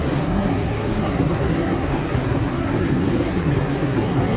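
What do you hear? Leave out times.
Inside a moving Mecca Metro train carriage: a steady rumble of the train running on its elevated track, with an even low hum under it.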